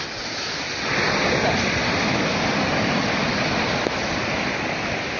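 Sea surf breaking and washing up the sand, swelling about half a second in.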